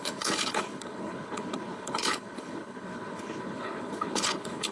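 A handful of sharp plastic clicks and scrapes as a small metal pick pries at the snap clips of a Clapper sound-activated switch's plastic case. The loudest click comes about half a second in.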